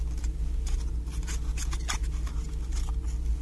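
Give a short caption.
Thin wooden 3D-puzzle pieces clicking and rubbing against each other as hands turn and press them into a partly built wooden model, in scattered sharp clicks and scratches. A steady low hum runs underneath.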